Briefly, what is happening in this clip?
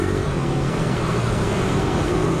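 100 cc single-cylinder pit bike engine running hard on the track, its pitch rising and falling a little with the throttle.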